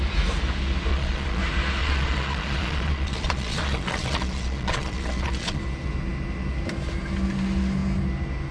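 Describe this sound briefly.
A 5-ton electric forklift driving with a loaded pallet, heard from inside its cab: a steady low rumble with scattered clicks and rattles and a faint, steady high whine.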